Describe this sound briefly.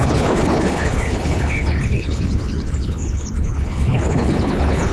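Nature-ambience background track.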